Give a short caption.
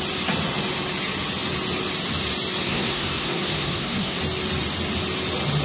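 CO2 laser engraving machine running while it cuts wood: a steady hum with an airy hiss, typical of its cooling and exhaust fans and air-assist pump.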